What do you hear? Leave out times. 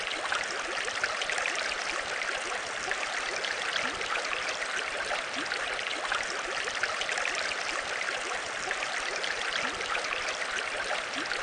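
Aquarium bubbles: a steady, dense bubbling of many small bubbles in water.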